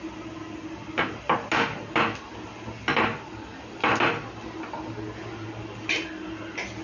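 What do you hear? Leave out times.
A spatula clinking and knocking against a non-stick kadhai while whole spices and dried red chillies are stirred in hot oil.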